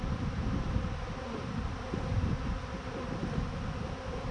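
A swarm of honeybees that has left its hive, many of them flying close around the microphone: a dense, steady buzz.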